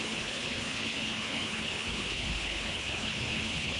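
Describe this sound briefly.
Pressure washer spraying a jet of water onto a truck's body panels and glass for a rinse.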